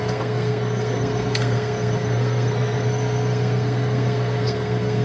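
Steady low hum inside the cabin of an Alfa Romeo 4C Spider, its 1750 turbocharged four-cylinder idling while the ventilation fan runs, with a couple of faint clicks from the climate-control knobs being turned.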